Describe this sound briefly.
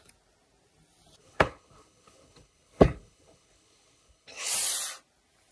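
Cardboard product boxes handled on a hard desk: several sharp knocks as they are set down or tapped.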